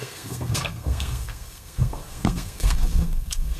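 Handling and movement noises in a small room: rustling, a low rumble and a few sharp knocks and clicks, as a person sits down in a desk chair close to the camera.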